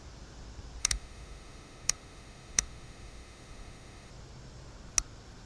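Ruger Single Six revolver's cylinder turned by hand through the open loading gate while .22 Magnum cartridges are loaded, giving about six sharp metallic clicks at uneven intervals, two of them in quick succession about half a second in.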